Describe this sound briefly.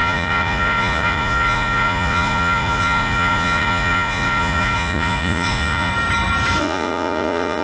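Cleveland Commercial Railroad freight locomotive passing with a steady whine and rumble.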